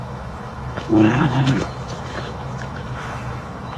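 A Finnish Spitz makes one short, low vocal sound, starting about a second in and lasting under a second. Otherwise only faint outdoor background.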